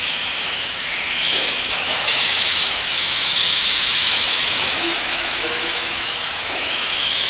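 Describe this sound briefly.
Several electric 1/10-scale RC off-road buggies racing: a steady high hiss and whine of their motors and gears that rises and falls as the cars speed up and slow down.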